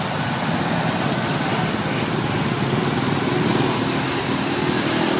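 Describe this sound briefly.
Motorbike road traffic going by.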